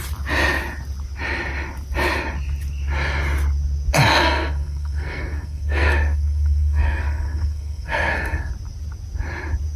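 A man breathing hard, about one breath a second, with one louder exhale about three and a half seconds in: out of breath from spinning a hand drill for friction fire.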